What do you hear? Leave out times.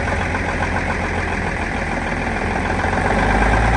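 Big cam Cummins diesel in a Peterbilt 359 running on its freshly rebuilt PT fuel pump. The engine note rises and falls.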